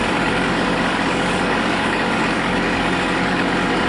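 Tractor engine running steadily, heard close up from the driver's seat.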